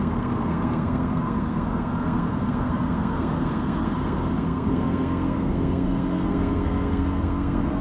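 Vespa scooter engine running steadily while riding, its note holding level. The sound cuts out for an instant near the end.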